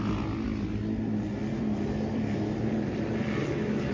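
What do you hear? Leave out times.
Pickup truck engine accelerating hard down a drag strip on lake ice.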